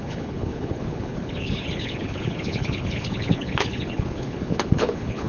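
Steady low background noise with a short run of bird chirps, then a few sharp clicks, likely a paintbrush tapping against the palette.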